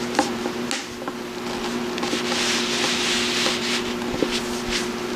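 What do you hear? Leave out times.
Paper poster rustling as its rolled edge is slid into a plastic poster hanger strip.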